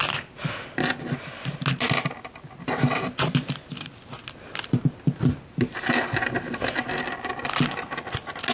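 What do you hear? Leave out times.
Irregular crinkling and tearing of plastic packaging, broken by sharp clicks and knocks of a plastic Easter egg being handled and opened.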